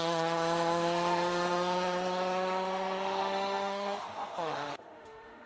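Peugeot 206 rally car's engine held at high revs as it drives past, its pitch climbing slowly for nearly five seconds, then dropping sharply as the driver lifts off about four seconds in. The sound cuts off suddenly just after.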